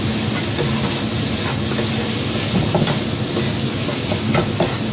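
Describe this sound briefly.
Pork chow mein sizzling in a frying pan.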